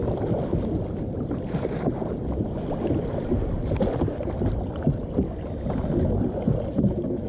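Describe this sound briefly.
Water splashing and rushing around a wooden fishing canoe being paddled hard at sea, with wind buffeting the microphone. The sound is a steady rough noise broken by irregular splashes.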